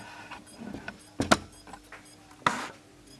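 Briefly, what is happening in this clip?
Power supply board of a Nikai NTV3272LED5 LED TV cycling on and off in step with the blinking red power LED: faint regular ticking inside the set over a faint steady hum.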